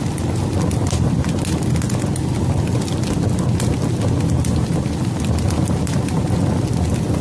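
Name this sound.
campfire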